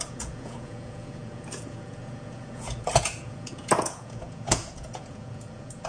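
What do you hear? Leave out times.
Scattered clicks, taps and clatters of metal parts and a screwdriver as the SpO2 monitor's metal housing and cover are handled and fitted back together.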